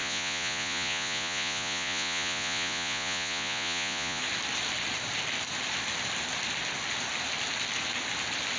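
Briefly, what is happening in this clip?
Steady rain falling on a wet stone-paved yard, the drops splashing on the flagstones in an even, unbroken hiss.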